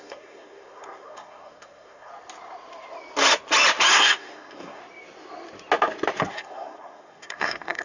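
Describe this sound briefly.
Handling noise: irregular knocks, clicks and clatter as a wooden batten and tools are moved about.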